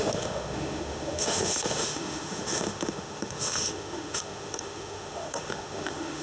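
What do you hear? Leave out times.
Handling noises from an RC buggy and its pit stand: scattered light clicks and knocks.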